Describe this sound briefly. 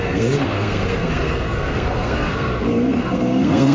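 Yamaha YZ250 two-stroke motocross bike engine revving up and down over and over as it is ridden, the pitch swinging repeatedly.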